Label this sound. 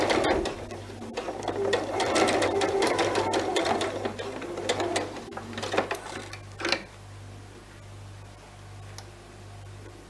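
sewing machine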